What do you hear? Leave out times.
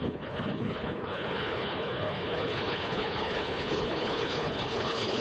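Boeing 777 twin-jet on final approach passing close overhead.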